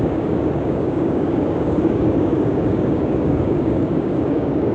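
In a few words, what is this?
surf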